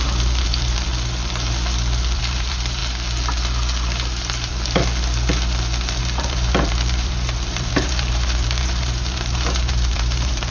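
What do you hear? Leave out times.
Chicken pieces sizzling as they fry in a nonstick frying pan, with a few sharp clicks of metal tongs against the pan as the golden-brown pieces are lifted out.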